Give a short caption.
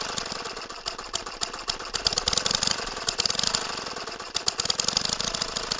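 Hoglet model V-twin petrol engine running, its speed rising and falling several times as its carburettor is adjusted by hand.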